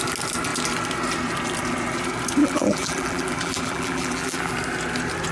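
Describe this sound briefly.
Irregular small cracks and crunches of in-shell peanuts being bitten and chewed by animals close to the microphone, with shells rustling on the deck boards.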